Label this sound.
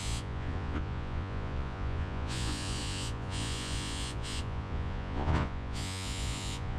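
aerosol spray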